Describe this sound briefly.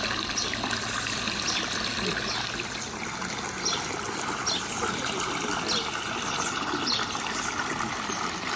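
Steady trickle of running water flowing into a pond, with short, faint high ticks scattered through.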